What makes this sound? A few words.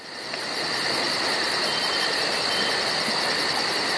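cricket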